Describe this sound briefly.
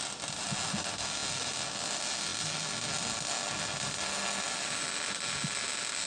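MIG welder arc crackling steadily as it lays weld on steel.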